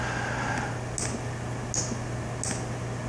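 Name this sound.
computer mouse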